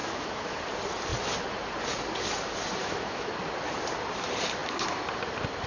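Leaves and undergrowth rustling as a person moves through forest vegetation, in several short brushes, with a sharp snap about five seconds in over a steady outdoor hiss.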